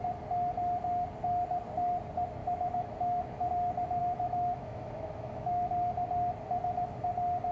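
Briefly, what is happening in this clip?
Morse code (CW) on an amateur radio receiver: a single steady tone keyed on and off in dots and dashes, with short pauses between words, over a steady hiss of band noise. It is the ARRL bulletin being sent in Morse.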